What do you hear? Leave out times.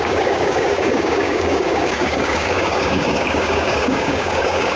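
Water poured from a plastic bottle into a small plastic toy tub, a steady faint trickle.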